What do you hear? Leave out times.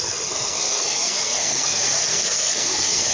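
A river in flood after a hailstorm, its brown floodwater rushing and churning loudly in rapids.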